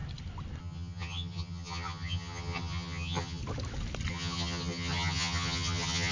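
Water pouring and dripping from a bamboo-framed square lift net as it is hauled up out of shallow floodwater, the splashing patter growing louder in the second half as the net clears the surface.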